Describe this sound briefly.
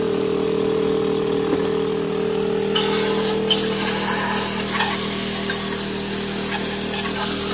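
A power tool running steadily, with rougher noisy stretches coming and going over its steady tone.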